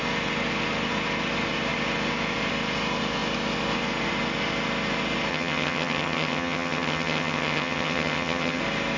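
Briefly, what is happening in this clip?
Milling machine running steadily.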